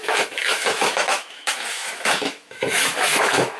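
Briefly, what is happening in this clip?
Cardboard shipping box being opened by hand.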